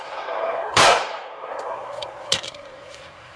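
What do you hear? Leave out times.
Magnum Research MR9 9mm pistol being fired, an echo trailing the shots.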